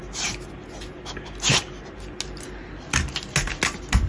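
English bulldog sniffing and snorting in short sharp bursts, once near the start and then several times in quick succession near the end, the last ones the loudest.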